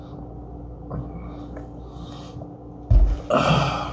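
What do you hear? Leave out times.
Chewing and the crinkle of a foil burger wrapper being handled.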